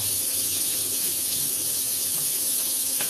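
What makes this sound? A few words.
water tap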